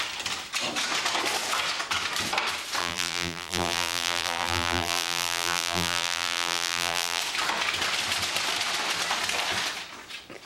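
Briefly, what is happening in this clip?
A small white terrier tearing at and shaking mail, giving a dense, steady crinkling and crackling of paper and plastic.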